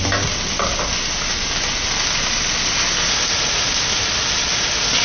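Bacon strips sizzling in a hot frying pan, frying in their own fat without added oil: a steady, high hiss. A couple of light clicks come about half a second in.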